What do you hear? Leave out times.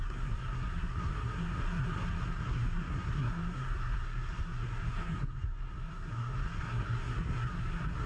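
Mercedes 300D diesel car driving at a steady cruise, its engine rumble mixed with road and wind noise.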